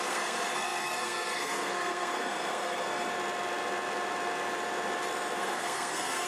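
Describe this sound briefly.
Woodworking power tool running steadily with a steady whine over a loud rush, machining wood.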